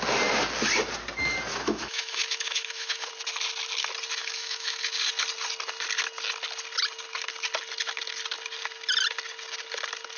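Plastic trash bag crinkling and a seat cover rustling in quick, irregular crackles as the cover is stretched and pulled down over the bagged padding of a VW Beetle seat-back frame.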